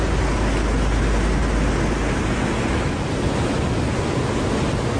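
Steady rushing of lake water draining through a dam's flood-control gate, where it forms a large whirlpool. A deep rumble underneath eases a little about two seconds in.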